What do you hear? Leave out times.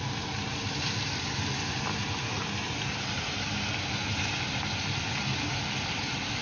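Pork pieces and green beans sizzling in a frying pan, a steady frying hiss with a few faint clicks as handfuls of beans are dropped in.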